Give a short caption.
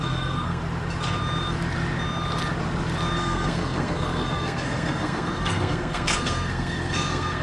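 Bobcat skid-steer loader's diesel engine running steadily while its backup alarm beeps at an even pace as the loader moves a railroad flatcar.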